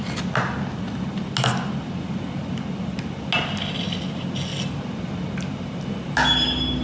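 Steel ladle clinking against a stainless steel pot and a glass bowl while soup is served, four separate knocks, two of them ringing briefly, over a faint steady hum.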